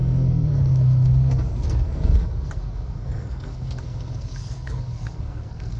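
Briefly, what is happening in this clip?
Keys jangling and clicking as a car door is unlocked and opened.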